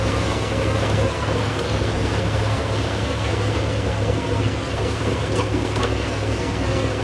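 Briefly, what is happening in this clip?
The twin Chrysler V8 marine engines of a 1923 Elco motor yacht running steadily underway, a low, even drone.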